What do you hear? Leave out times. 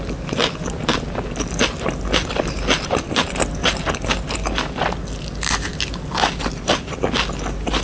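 Close-miked chewing of a Vietnamese fresh spring roll, with crisp lettuce and herbs in rice paper crunching in many small, irregular crunches and clicks.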